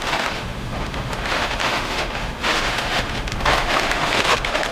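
Clear plastic bag crinkling and rustling as an intercooler is slid out of it: a continuous, irregular crackle.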